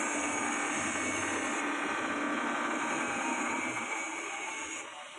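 Electric-motor-driven JG 25 chopper (chaff and feed cutter) running with a steady mechanical whine, becoming quieter about four and a half seconds in.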